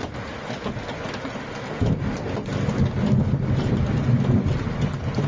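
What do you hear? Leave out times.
Hailstorm with heavy rain: a dense hiss of falling water shot through with many small sharp impacts of hailstones hitting surfaces.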